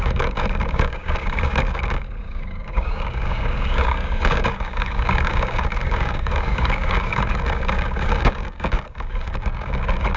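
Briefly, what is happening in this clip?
Radio-controlled car driving, heard from a camera mounted on it.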